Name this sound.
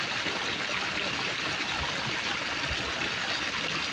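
ambient noise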